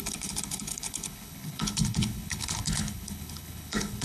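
Typing on a computer keyboard: irregular keystrokes in short runs, with a pause of about a second near the start.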